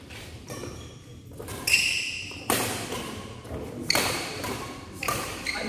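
Badminton rally: racket strings striking the shuttlecock, sharp pops about one to one and a half seconds apart, ringing after them in the hall. A high squeak comes with the hit about one and a half seconds in.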